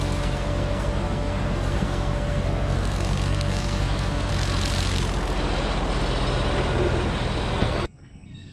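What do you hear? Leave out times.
Yanmar ViO55 mini excavator's diesel engine running at working speed while its hydraulic brush mower spins. The two make a loud, steady machine noise.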